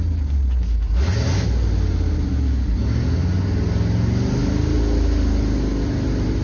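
1975 International dump truck's gasoline engine, running on a freshly fitted Holley Sniper throttle-body fuel injection, revved from idle up to about 2,500 rpm and then let fall back toward idle.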